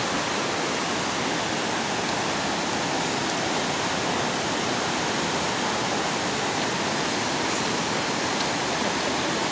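Steady, even rush of fast-falling, turbulent mountain water, close to the microphone.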